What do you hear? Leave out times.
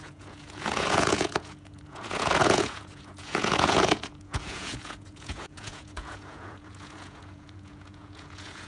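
A soap-lathered, coarse-pored natural car-wash sponge being squeezed and kneaded by hand: wet, crackling squelches of foam and sponge in irregular bursts.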